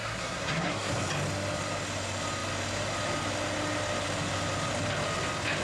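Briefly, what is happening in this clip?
Caterpillar 350L hydraulic excavator's diesel engine running steadily under load while it breaks out concrete pavement, with scattered clunks and scrapes of concrete slabs against the bucket.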